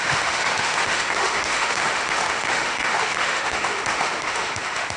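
Audience applauding: a dense patter of many hands clapping that begins to thin out near the end.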